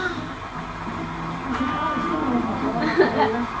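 Indistinct, quiet talk with a little chuckling, over the sound of a television playing.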